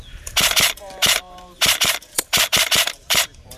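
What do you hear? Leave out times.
Krytac SPR Mk2 airsoft electric rifle firing single shots in quick succession, often in twos and threes, each a sharp snap.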